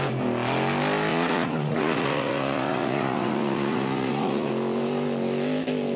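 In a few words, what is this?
car engine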